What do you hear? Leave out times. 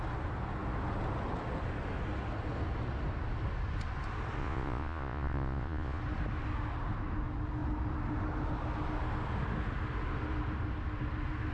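City street traffic noise heard from a moving bicycle.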